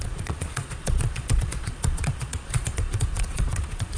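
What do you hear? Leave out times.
Computer keyboard typing.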